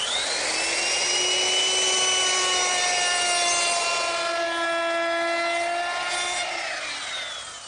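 Electric router with a 3/8-inch round-over bit, starting up with a fast rising whine, then running at speed as it cuts along the edge of an oak door frame. It is switched off about six and a half seconds in and winds down with a falling whine.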